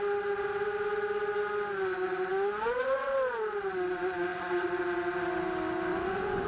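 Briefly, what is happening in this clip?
Vortex FPV racing quadcopter on a 4S battery, its motors and propellers whining as heard from the onboard camera.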